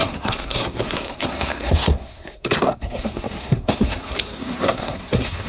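A cardboard shipping box being handled and its flaps pulled open: irregular scraping and rustling with scattered knocks, a sharper knock about two and a half seconds in.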